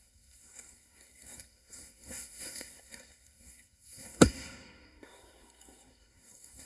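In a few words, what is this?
axe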